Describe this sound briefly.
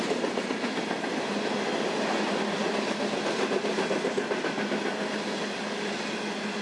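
Freight cars of a BNSF train rolling past, a steady, loud noise of steel wheels running on the rails with no letup.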